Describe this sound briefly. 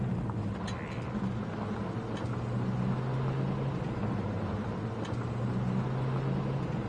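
Vintage car driving slowly, its engine giving a steady low hum over road noise.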